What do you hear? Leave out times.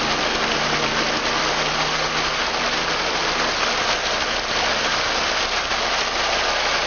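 An open fire hydrant gushing a full jet of water onto the street, a loud, steady rush of water.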